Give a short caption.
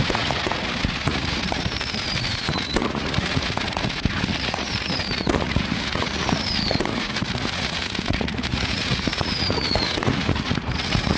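Many fireworks going off at once: a continuous barrage of bangs and crackles.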